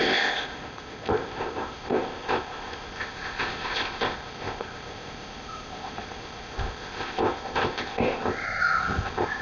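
A knife scraping and jabbing at the top of a taped cardboard shipping box: a longer scrape just after the start, then scattered light knocks and clicks on the cardboard, with a brief squeak about eight and a half seconds in.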